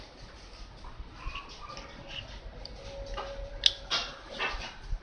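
Light clicks and rustles of a CRT television's flyback transformer and its wires being handled, with one sharper click about three and a half seconds in. A faint steady thin whine sits underneath from about two and a half seconds in.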